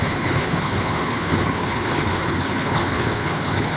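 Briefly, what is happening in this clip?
Rice mill running: its drive engine and the milling machinery make a loud, even mechanical noise with a few steady high tones through it.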